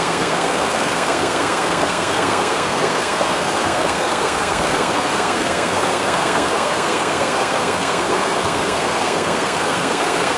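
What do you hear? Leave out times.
Running water, a steady, unbroken rush with no changes.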